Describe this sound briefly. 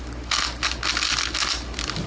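A plastic 5x5 puzzle cube being turned fast by hand in a speedsolve: runs of rapid clicking and rattling from the layers, broken by short pauses.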